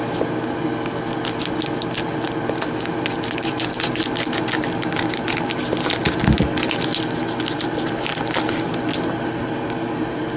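Scissors cutting open a foil trading-card booster pack, followed by the wrapper crinkling as the cards are pulled out: a dense run of small snips and crackles that starts about a second in and dies away near the end.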